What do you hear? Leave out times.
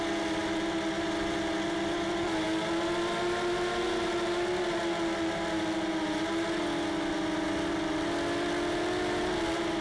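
ZMR250 racing quadcopter's brushless motors and propellers whining steadily, heard up close from its onboard camera.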